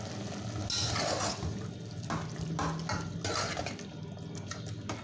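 A spoon stirring chicken mince in tomato sauce in an aluminium saucepan, over a faint sizzle as the sauce cooks down. There is a sharp knock against the pan about half a second in, then a string of lighter clicks and scrapes.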